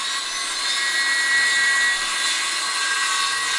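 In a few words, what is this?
circular saw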